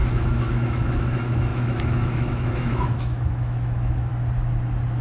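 A steady low machine hum from a running motor or engine, with a faint click about two seconds in.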